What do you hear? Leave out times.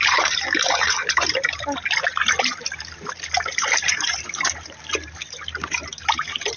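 Water dripping and splashing irregularly, with small patters and clicks, as a multi-hook hand line with small fish on it is hauled into an outrigger boat and the fish are pulled off the hooks.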